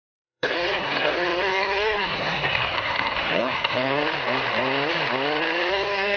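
Small two-stroke petrol engine of an Amewi Pitbull large-scale RC buggy, close to the onboard camera, revving up and down over and over as the throttle is worked, with a noisy hiss of wind and tyres behind it. It cuts in suddenly under half a second in.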